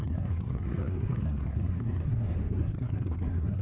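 Steady low rumble of a car driving at speed on a highway, heard from inside the cabin: road and engine noise.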